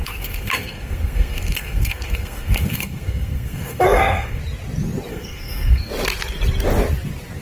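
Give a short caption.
Nunchucks being swung: scattered sharp clicks and clacks from the chain and sticks over a low rumble.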